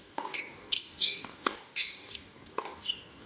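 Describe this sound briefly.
Tennis balls being struck by a racket and bouncing on a hard court in a steady practice rally.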